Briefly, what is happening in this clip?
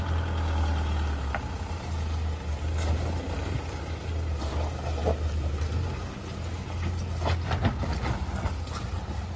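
A 4x4's engine running at low revs with a steady low drone as it crawls over a rocky, rutted track.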